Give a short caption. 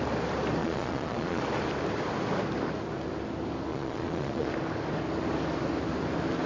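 Motorboats passing at speed: a steady rush of wake water and surf, with wind on the microphone, over the low hum of their engines.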